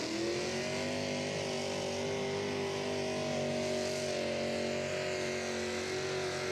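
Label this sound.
tractor engine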